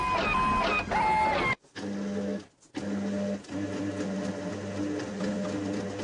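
A short bright tune cuts off about one and a half seconds in. It gives way to a steady electric whirring, like a toy robot's motor, that runs in several stretches with brief breaks.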